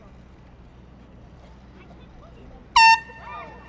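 A single short, loud air-horn blast about three seconds in. It is the signal for the children to rotate to the next sports station.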